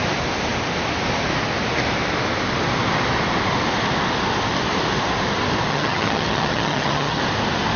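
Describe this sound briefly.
Whitewater rapids pouring through a rocky gorge: a loud, steady rush of water.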